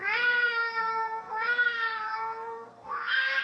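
A woman imitating a cat, yowling in long drawn-out meows at a steady pitch: two calls of over a second each, then a third starting near the end and running on.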